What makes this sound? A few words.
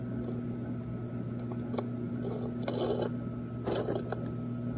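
aquarium equipment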